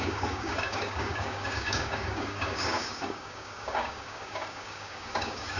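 Front-loading washing machine running with a low steady hum as its drum turns the laundry, with irregular clicks and knocks throughout, the sharpest about four seconds in.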